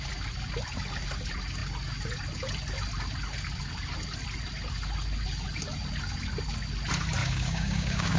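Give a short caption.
Water trickling steadily.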